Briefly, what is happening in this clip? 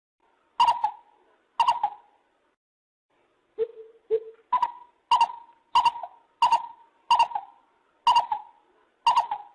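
Greater coucal calling.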